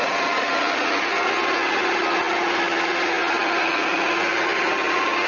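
John Deere 5090E tractor's turbo diesel engine running steadily, a dense even noise with faint steady high tones over it.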